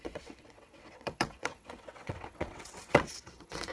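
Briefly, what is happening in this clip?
A cardboard trading-card collection box being handled on a table.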